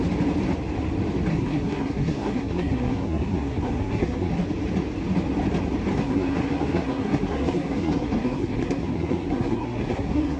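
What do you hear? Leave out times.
Passenger train running along the track, heard from its rear carriage: a steady, loud rumble of wheels on rails and the carriage running.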